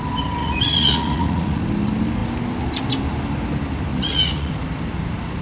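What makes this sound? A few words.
bird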